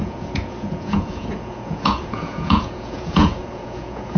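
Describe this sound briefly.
Old Hickory kitchen knife cutting potatoes into cubes on a maple cutting board: about seven sharp knocks of the blade on the wood, unevenly spaced.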